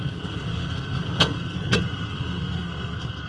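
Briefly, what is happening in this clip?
A 1971 Alfa Romeo 1750 GTV driving along, heard from a camera mounted on the outside of its body: a steady rush of wind and tyre noise with the car's running underneath.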